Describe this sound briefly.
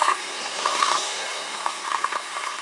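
Silicone pastry brush dabbing sugar syrup onto a sponge cake layer: faint, quick soft taps in short irregular clusters.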